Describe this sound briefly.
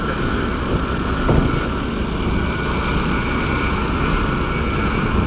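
Diesel engines of asphalt paving machinery (paver, tipper truck, road rollers) running steadily, with a faint steady whine over the engine noise.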